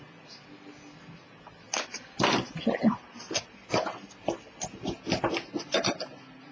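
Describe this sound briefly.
Hands handling stiff chipboard pieces and a bone folder on a cutting mat: a scattered string of light clicks and taps.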